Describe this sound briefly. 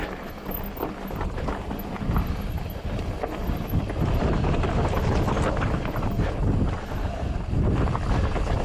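Polygon Siskiu T8 full-suspension mountain bike coasting downhill on a rough trail: tyres clattering over the ground and the bike rattling with many sharp knocks, while wind buffets the microphone.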